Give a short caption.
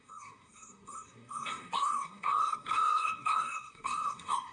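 Six-and-a-half-week-old Boerboel puppies whining and yipping in many short high calls.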